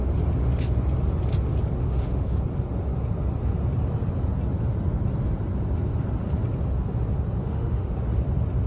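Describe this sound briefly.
Steady low rumble of road and wind noise inside a truck cab driving on a highway through a sandstorm.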